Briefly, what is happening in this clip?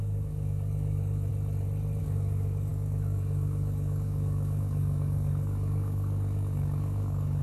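2020 Toyota Supra A90's turbocharged 3.0-litre inline-six idling right after a cold start, through a 4-inch single-exit stainless-steel exhaust, a loud, steady, deep drone.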